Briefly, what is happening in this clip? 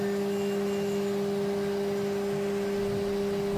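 Haas CNC mill spindle running steadily with an end mill taking a finishing pass through the corners of an aluminium paintball marker body.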